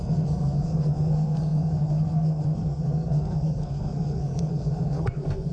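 Steady low hum and rumble of a vehicle rolling slowly along a paved lane, with a brief click about five seconds in.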